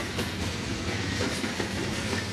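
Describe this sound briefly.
Freight train of loaded tank cars rolling past close by, the wheels clicking and rattling over the rail joints.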